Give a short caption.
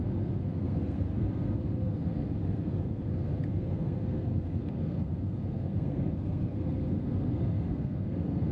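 Cabin noise inside an Airbus A320 in the climb: a steady rumble of engines and airflow heard from a window seat over the wing, with a faint steady hum.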